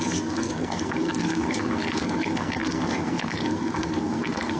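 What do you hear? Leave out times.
Dog chewing a Purina DentaLife dental chew stick: repeated wet bites and crunches.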